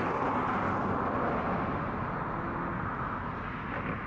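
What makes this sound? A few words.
vehicle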